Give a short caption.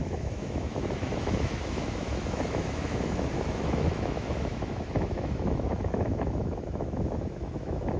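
Heavy shorebreak surf breaking and washing up the beach, with wind rumbling on a phone microphone.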